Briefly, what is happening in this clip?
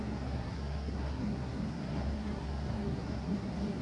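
Steady mechanical hum over an even rushing noise.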